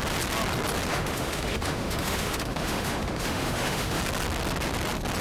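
Strong wind blowing across the microphone: a loud, steady rush of noise with a heavy low rumble that buries everything else.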